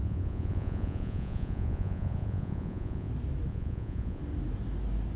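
Steady low rumble of a small vehicle rolling along a brick-paved footpath.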